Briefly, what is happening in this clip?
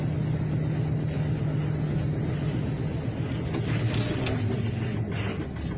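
Truck engine running with a steady low drone.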